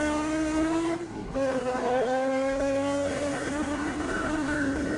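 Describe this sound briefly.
Nissan Sentra SE-R race car's engine heard from inside the cabin at speed.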